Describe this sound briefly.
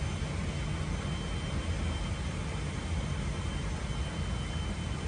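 Cabin noise of a Boeing 777-300ER airliner landing.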